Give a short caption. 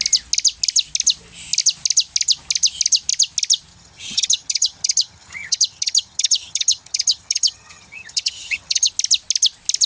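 Bar-winged prinia (ciblek) singing in full, lively form.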